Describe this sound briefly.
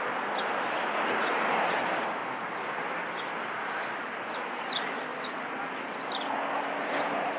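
Steady rushing outdoor background noise with short, scattered bird chirps.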